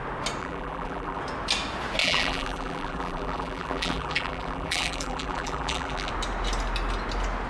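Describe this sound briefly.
Metal scale armor and its fittings clinking and clicking irregularly as the pieces are handled and fastened on a wearer.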